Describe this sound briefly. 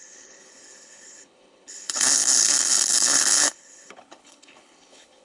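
Arc welding on a steel truck frame rail.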